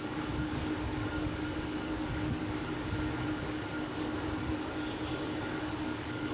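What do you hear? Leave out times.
Handheld whiteboard eraser scrubbing back and forth across a whiteboard as the writing is wiped off, a continuous low, rumbling rub with a faint steady hum underneath.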